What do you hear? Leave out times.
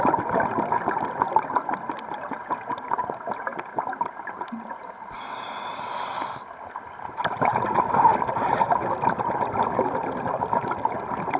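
Scuba breathing through a regulator underwater: a short hiss of inhaling.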